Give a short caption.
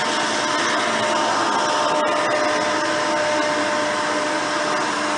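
Hoover Elite 350 upright vacuum cleaner running on carpet: its 5-amp motor and 7-blade fan give a steady whine with two held tones, and the dual-row brush roll beats the pile.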